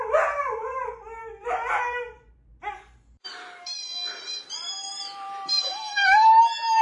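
A husky howls on the cue "sing" in short, wavering notes that slide downward. After a brief pause, a husky puppy howls in long, higher-pitched notes that rise and fall.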